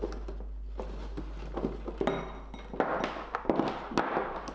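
Handling noise: cables rustling and dragging, with light clicks and knocks, and a louder stretch of rustling about three seconds in as a plug is pushed into a power socket on the floor.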